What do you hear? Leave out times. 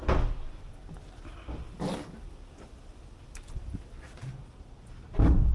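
A kitchen knife chopping raw chicken backs into bite-size pieces on a plastic cutting board: irregular knocks of the blade on the board.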